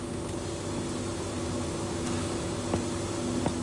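Steady background hum with several held tones, and two faint clicks about three seconds in.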